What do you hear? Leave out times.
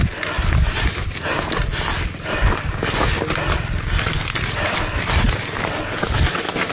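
Mountain bike rolling over a loose, stony dirt track: the tyres crunch on the rocks and the bike rattles with many irregular sharp knocks.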